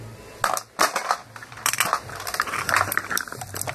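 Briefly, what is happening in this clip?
Plastic toy figures being handled: scattered clicks and knocks as they are moved and bumped together.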